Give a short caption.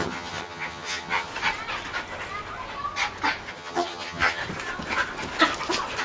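Two dogs play-wrestling: faint, irregular scuffling and quick clicks of paws, bodies and jaws, with panting.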